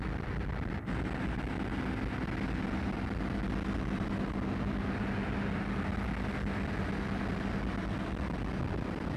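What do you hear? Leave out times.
Propeller aircraft engine droning steadily in flight, with a constant low hum under loud rushing wind, recorded aboard an aircraft.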